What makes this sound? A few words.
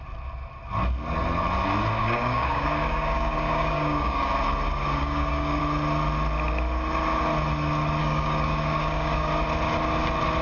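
diesel truck exhaust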